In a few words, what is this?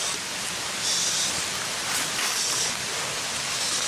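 fruit peeling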